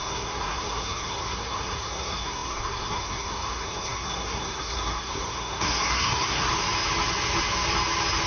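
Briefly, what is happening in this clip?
KitchenAid stand mixer running, beating butter, sugar and an egg together, with a steady motor whine.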